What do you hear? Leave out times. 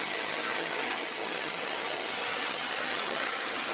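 Colmonoy powder-brazing torch flame running with a steady rushing hiss.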